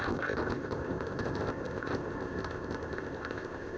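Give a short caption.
Steady rushing road and riding noise from a bicycle on a wet tarmac road, picked up by a handlebar camera, with scattered sharp knocks and rattles.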